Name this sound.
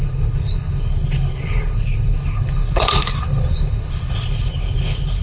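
knock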